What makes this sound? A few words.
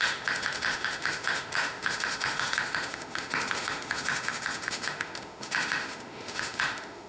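lock pick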